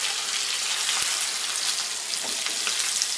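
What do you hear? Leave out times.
Semolina-coated pomfret shallow frying in hot oil, sizzling and crackling steadily.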